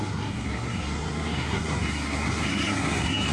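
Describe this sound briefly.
Worky Quad WX15 skid steer loader's engine running steadily.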